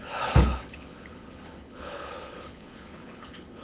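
A man's sharp, loud breath about half a second in, with a low thump, then quieter breathing as he endures the burn of a superhot chili-pepper lollipop.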